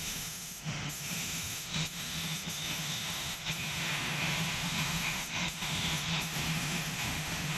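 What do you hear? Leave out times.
Compressed-air paint spray gun hissing as it sprays paint.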